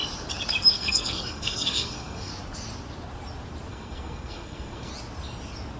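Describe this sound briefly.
Goldfinch singing.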